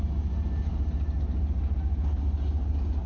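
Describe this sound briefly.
Union Pacific manifest freight train's cars rolling past: covered hoppers and tank cars giving a loud, steady rumble of wheels on rail.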